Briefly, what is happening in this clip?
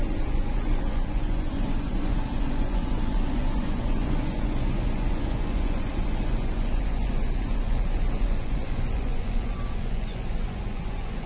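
Truck's diesel engine running steadily under way, with road and wind noise, heard from inside the cab.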